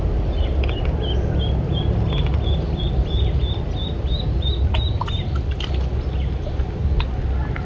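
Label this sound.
duckling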